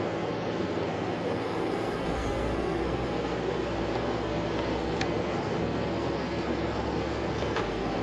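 Steady machine-like drone with a low hum underneath, even in level throughout, with a couple of faint clicks about five and seven and a half seconds in.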